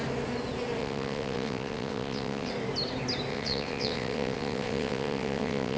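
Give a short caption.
Honeybees buzzing at a hive entrance, a steady hum of many wingbeats that swells a little as bees fly in and out.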